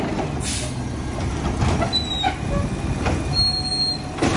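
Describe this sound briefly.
Mack LR automated side-loader garbage truck running on natural gas.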